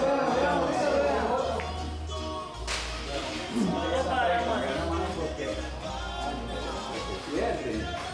Rivera, Huila, Colombia - AMBIENTE BILLAR
GRABACIÓN STEREO, TASCAM DR-40 REALIZADO POR: JOSÉ LUIS MANTILLA GÓMEZ
20 June